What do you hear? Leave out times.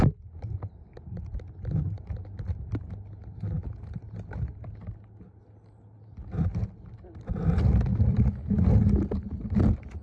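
Handling noise from a phone being moved with fabric rubbing over it.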